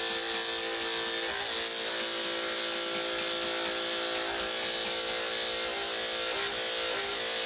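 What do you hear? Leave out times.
Corded electric dog-grooming clippers with a number 7 blade running steadily while trimming a small dog's coat.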